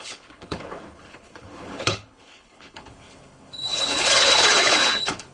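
DeWalt cordless drill running for about a second and a half, starting about three and a half seconds in, with a steady high whine, drilling or driving a screw into the cabinet for a latch. Before it, a few light knocks and clicks of handling.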